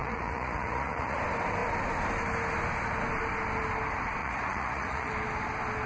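Steady road-traffic noise from passing highway vehicles, with a faint hum that slowly falls in pitch.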